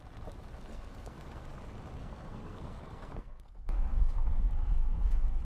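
Vehicle driving slowly on a gravel road: steady tyre and road noise, fairly quiet for the first three seconds or so. It drops out briefly a little past halfway, then comes back as a much louder low rumble.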